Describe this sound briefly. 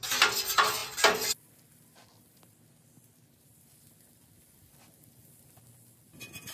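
A metal spatula scrapes and taps on a flat-top griddle while corn fritters are flipped, with the frying fritters sizzling faintly.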